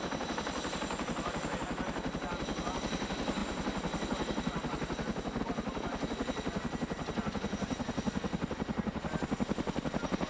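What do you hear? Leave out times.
Boeing CH-47 Chinook tandem-rotor helicopter at low altitude, its two rotors making a fast, steady beat over the high whine of its Lycoming T55 turboshaft engines.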